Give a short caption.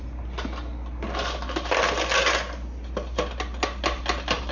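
Small plastic toy pieces clicking and clattering as they are handled on a tabletop.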